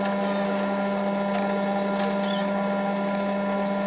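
A steady electrical hum, with a few faint clicks and a brief high squeak about two and a half seconds in, as a plastic laptop cooling fan is handled and pressed into place on the motherboard.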